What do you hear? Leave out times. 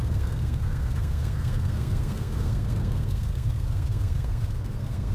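Triple Mercury 1350 engines of a Fountain 47 powerboat running at a steady speed: a low, even rumble that neither rises nor falls.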